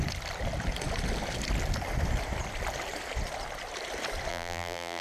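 Water splashing and sloshing in the shallows at the riverbank as a hooked wels catfish is brought in, with heavy low rumbling surges loudest in the first two and a half seconds, then a steadier wash with a few small clicks.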